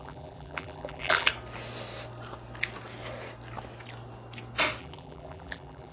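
Close-up eating sounds: chewing mouthfuls of fried rice vermicelli, with short clicks of a metal fork against a glass food container, two of them louder, about one and a half seconds in and about four and a half seconds in. A steady low hum runs underneath.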